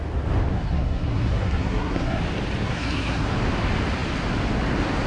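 Ocean surf washing over a rock ledge, a steady rush with wind buffeting the microphone; the wash grows a little brighter about two and a half seconds in.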